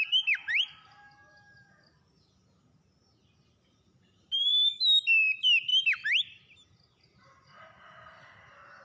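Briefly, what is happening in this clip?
Oriental magpie-robin singing.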